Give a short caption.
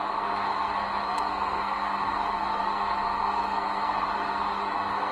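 Mini lathe running under power, its motor and gear drive giving a steady whine with several pitches while a metal bar is turned.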